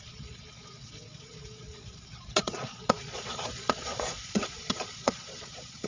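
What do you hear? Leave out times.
Onion and spice masala sizzling in hot oil in a metal kadai.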